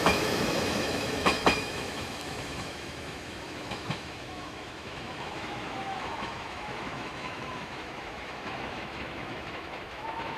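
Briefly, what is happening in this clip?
A 485-series electric express train running past at close range.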